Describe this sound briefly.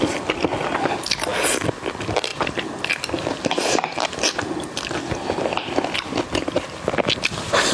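Close-miked eating: biting into and chewing chunks of braised pork trotter coated in chili oil, a steady run of many small mouth clicks and chewing noises.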